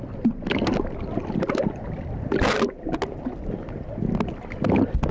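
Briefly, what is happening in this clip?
Sea water sloshing and gurgling over a camera held at the waterline, muffled and low, with sharp splashes now and then as small waves wash over it.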